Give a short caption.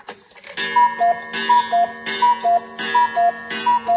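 Hand-carved cuckoo clock calling the hour: faint ticking.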